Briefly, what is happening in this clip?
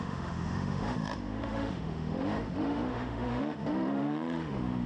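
Motocross bike engine heard from on board, revving up and dropping off again and again as the rider accelerates, shifts and backs off around a dirt track, over steady wind rush.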